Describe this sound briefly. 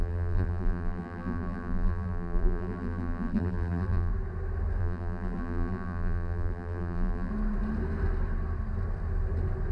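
A motor vehicle's engine running steadily, its pitch wavering slightly.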